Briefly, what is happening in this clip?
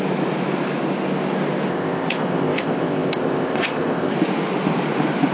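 Steady rush of water pouring over a river weir.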